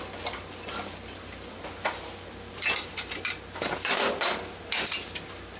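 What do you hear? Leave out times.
Irregular metal clatter and knocks of long-handled, hinged griddle molds for umegae mochi being opened, flipped and shut by hand, over a steady low hum.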